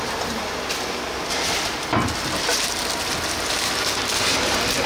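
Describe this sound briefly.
Steady hiss of food cooking at a sundae stall, broken by three sharp utensil knocks that ring briefly.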